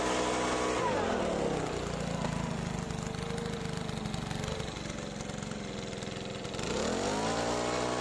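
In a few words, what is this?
petrol engine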